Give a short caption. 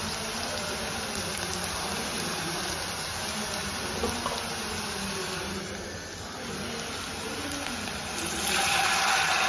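Onions and mustard seeds sizzling steadily in a hot stainless-steel kadai.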